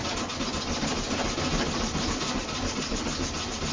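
A hospital bed's metal frame and side rails rattling loud and fast, shaken by a patient's convulsive seizure movements.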